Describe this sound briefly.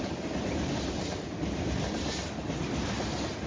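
Freight train's tank cars and a boxcar rolling past close by: a steady rumble of steel wheels on rail.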